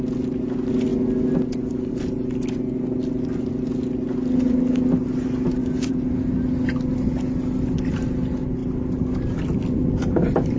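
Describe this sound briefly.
Boat engine running steadily with an even, pitched hum.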